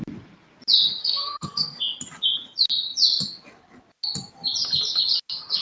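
Birds chirping: a run of short, high chirps, many sliding down in pitch, with a brief pause about four seconds in. A few faint low knocks come with them.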